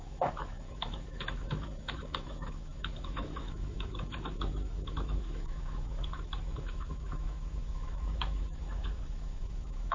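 Computer keyboard typing: a quick run of key clicks, with a sharper key press about half a second in and a couple more near the end.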